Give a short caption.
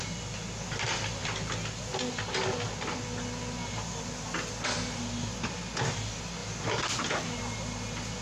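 Foton crawler excavator's diesel engine running steadily under load, with frequent sharp knocks and clanks as it digs.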